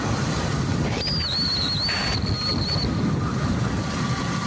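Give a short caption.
Wind rushing and buffeting over the microphone on a moving motorcycle, with the bike's engine running underneath.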